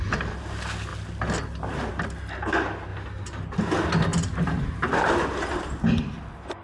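Irregular scraping, rustling and knocking of hand work with tools and materials, with a few sharp knocks near the end.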